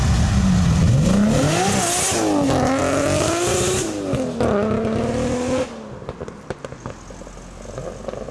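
Nissan Skyline R33 GT-R, tuned to over 800 hp, accelerating hard. The engine's revs climb, drop back twice at gear changes and climb again. The engine sound falls away sharply a little over five seconds in, leaving a quiet background.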